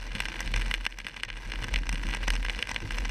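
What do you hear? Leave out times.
Steady noise inside a car driving through heavy rain on wet, flooded roads: rain on the car and tyre spray over a low road and engine rumble.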